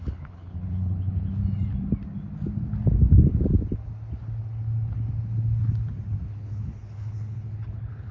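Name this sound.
motor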